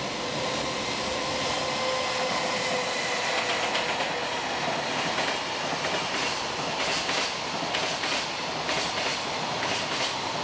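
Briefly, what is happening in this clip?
Long freight train of container wagons passing at speed, its wheels clattering steadily and rhythmically over the rail joints.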